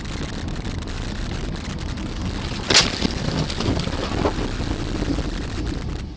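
Steady road and engine rumble, broken about three seconds in by one loud sharp bang of a car collision, followed by a few smaller knocks and rattles; the sound cuts off abruptly near the end.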